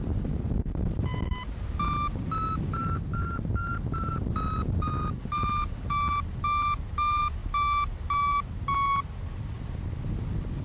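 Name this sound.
variometer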